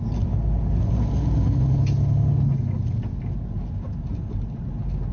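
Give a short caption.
Truck engine and road noise inside the cab while driving through city traffic, steady and low, swelling several times as the truck pulls away and picks up speed.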